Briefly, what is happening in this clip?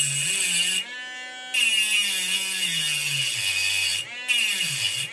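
Mini rotary tool (precision Dremel) with a cutting disc grinding through the metal shield of a phone motherboard.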